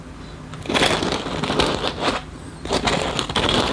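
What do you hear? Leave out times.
Metal spreading knife pushing thick condensed-milk butter cream into the slit of a soft baguette, scraping against the bread in short strokes: soft, crackly rasps in several bursts.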